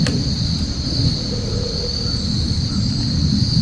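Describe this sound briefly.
Steady high-pitched chorus of insects in the woods, an unbroken shrill tone, over a low rumble.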